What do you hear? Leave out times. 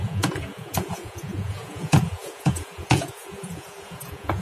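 Metal spoon tapping and clicking against a plastic box and the custard-soaked biscuits as custard is spooned over and spread.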